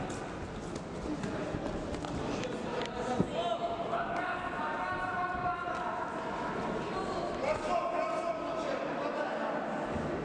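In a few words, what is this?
crowd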